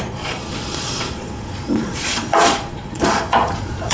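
Gas stove burner being lit with a hand-held spark lighter: a few sharp clicks and knocks, the loudest near the end.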